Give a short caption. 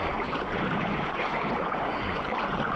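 Sea water sloshing and splashing close against a camera at the surface of choppy sea during an open-water swim: a constant, irregular wash of splashes.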